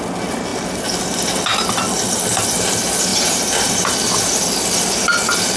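Turkey grease heating in a stainless saucepan, sizzling steadily as the fat for a gravy roux. Several light metal clinks from a measuring cup scooping flour from a canister.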